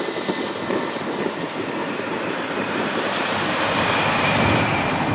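Boeing 737-400's CFM56-3 jet engines running as the airliner rolls out on the runway after landing. It is a steady, broad roar that swells and grows brighter about three to four seconds in.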